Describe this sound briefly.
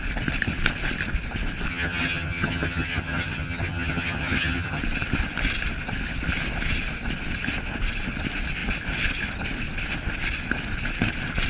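Steady rolling rumble with wind buffeting the microphone and a few small knocks, as the camera mount moves along a trail.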